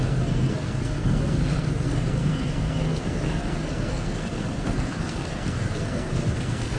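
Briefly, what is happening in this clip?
Heavy rain falling on a street, with a motor vehicle's engine running close by.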